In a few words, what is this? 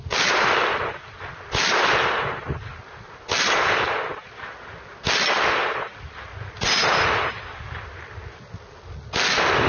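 pistol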